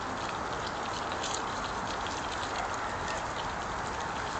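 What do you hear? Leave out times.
A group of European badgers feeding on the ground, giving many small, irregular clicks and crunches of chewing over a steady hiss.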